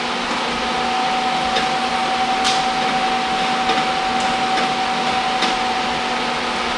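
Steady machine hum with a thin steady tone coming in about half a second in, and a few faint clicks as the steel exhaust pipe is shifted by hand on its hangers.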